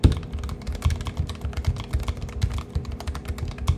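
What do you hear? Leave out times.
Fast, continuous typing on a Keychron K1 low-profile mechanical keyboard.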